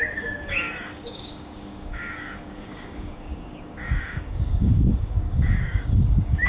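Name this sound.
crow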